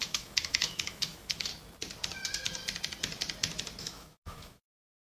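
Fast typing on a computer keyboard, a dense run of key clicks lasting about four seconds while a password is entered, followed by one short extra click burst before it stops.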